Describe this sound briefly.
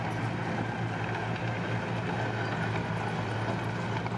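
Diesel engines running with a steady drone: a small crawler bulldozer pushing soil among dump trucks, with a few faint clanks now and then.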